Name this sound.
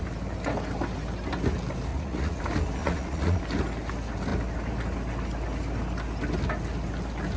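jaw crusher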